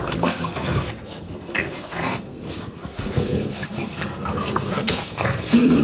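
Dogs play-fighting: French bulldogs and a Giant Schnauzer puppy growling as they wrestle, with a louder growl near the end.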